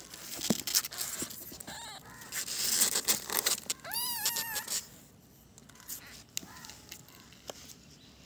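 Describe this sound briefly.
Rustling, scraping and clicking as newborn kittens and their mother cat shift about in a cardboard box.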